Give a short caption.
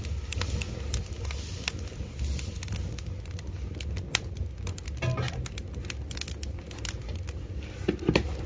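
Open wood fire of twigs and brush crackling and popping under a large cooking pot, many sharp pops over a steady low rumble.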